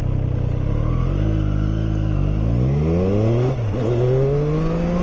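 Triumph Street Triple 765 RS's inline three-cylinder engine accelerating hard: the revs hold, then climb, drop briefly at a gearshift about three and a half seconds in, and climb again.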